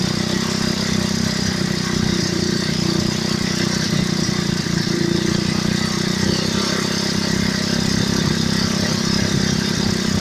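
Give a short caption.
ATV (quad bike) engines running steadily while being ridden, the engine note wavering a little with the throttle.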